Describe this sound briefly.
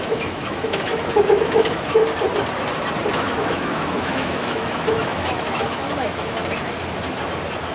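Ride noise from inside a moving open-sided tour tram.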